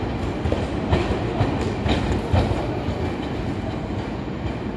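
Tokyu 5050 series 4000-subseries electric train running along the line, its wheels clacking over the rail joints about twice a second above a steady rumble.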